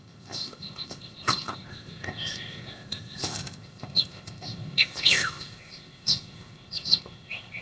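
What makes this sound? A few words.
hot pan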